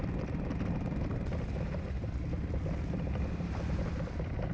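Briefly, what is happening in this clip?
Single-cylinder dual-sport motorcycle engine running steadily while riding a gravel and mud track, heard from a camera on the bike, with wind noise on the microphone.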